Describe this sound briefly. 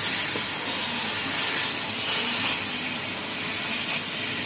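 CO2 laser cutting machine running as it cuts paper card: a steady high hiss without letup, with faint low background noises underneath.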